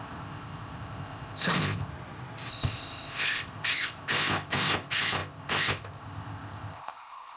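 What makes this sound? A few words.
cordless drill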